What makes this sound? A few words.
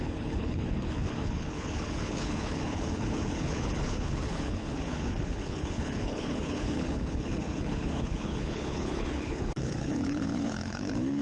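dirt bike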